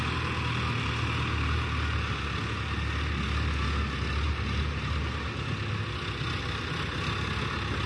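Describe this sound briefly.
Diesel engines of a Sonalika tractor and an excavator running steadily.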